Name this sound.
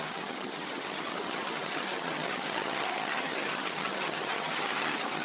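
splashing water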